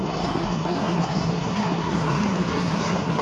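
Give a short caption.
A pack of dirt-track racing go-karts running together at speed, a loud, steady engine drone.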